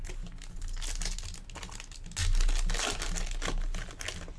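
Foil trading-card pack wrapper crinkling and tearing as it is ripped open by hand, with two sharp rips about halfway through.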